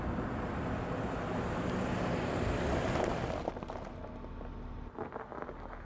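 A GMC SUV driving by, its engine and tyres making a rushing noise that swells and then drops away sharply about three and a half seconds in. After that come scattered small crackles and crunches as the tyres roll slowly over the icy, slushy driveway.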